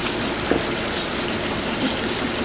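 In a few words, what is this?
ambient noise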